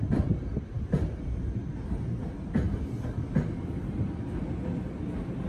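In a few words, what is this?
train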